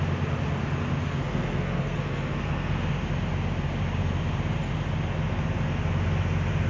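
Steady low hum of an idling diesel engine with an even hiss over it, unchanging throughout; it cuts off abruptly near the end.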